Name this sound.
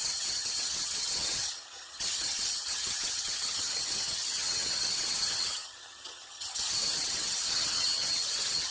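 power hammer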